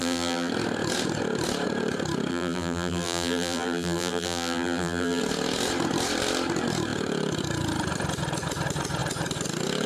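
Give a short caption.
Small pump-boat gasoline engine running after a choked start.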